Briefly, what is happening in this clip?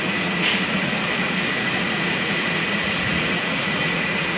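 Steady mechanical drone of a running motor.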